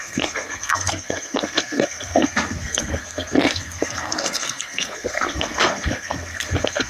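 Close-miked wet chewing, biting and lip smacking of masala-sauced chicken wings and chips, a quick irregular run of sharp clicks with the loudest bite about three and a half seconds in.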